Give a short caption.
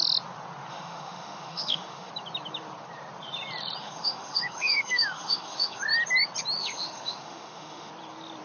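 Several birds chirping and calling.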